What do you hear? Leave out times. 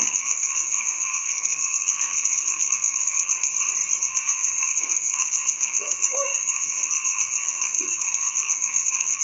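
Steady chorus of trilling insects such as crickets, several fast, even trills at different pitches sounding at once, with a few faint knocks now and then.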